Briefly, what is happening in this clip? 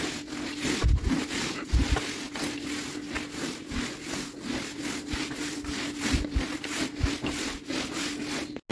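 A T-bar floor-finish applicator pad rubbing over a hardwood floor in quick, evenly repeated strokes as it spreads polyurethane, with a faint steady hum underneath.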